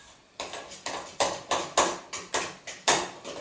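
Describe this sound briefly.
Cake batter being beaten by hand in a glass mixing bowl.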